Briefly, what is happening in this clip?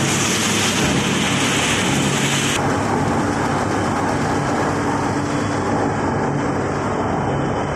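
Plastic film recycling washing line running: a steady industrial machine noise with a low motor hum.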